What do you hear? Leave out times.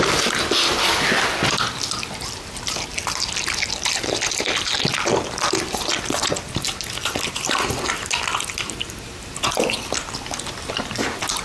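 A dog chewing and crunching mouthfuls of chicken and vegetables from a bowl of chicken soup, with irregular wet bites and crunches.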